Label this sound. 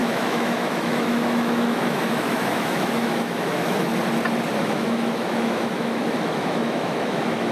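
diesel locomotive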